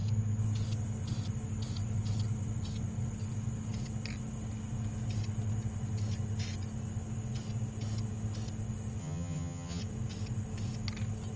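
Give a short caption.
Spray paint hissing out of an aerosol can in many short bursts onto a brake caliper.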